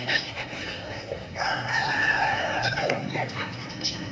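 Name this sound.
rooster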